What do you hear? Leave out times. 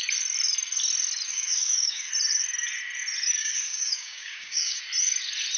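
European greenfinch nestlings begging while being fed.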